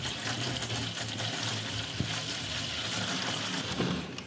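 Water poured from a plastic gallon jug into a plastic 5-gallon bucket through a hole in its lid, a steady pouring stream that tails off near the end.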